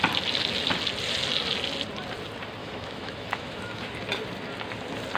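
Seer fish (vanjaram) slices frying in foaming sesame oil on a dosa tawa: a steady sizzle with scattered sharp pops, the hiss strongest in the first two seconds.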